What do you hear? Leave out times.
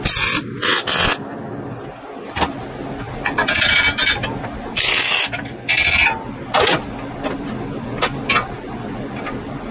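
MIG welder tack-welding steel.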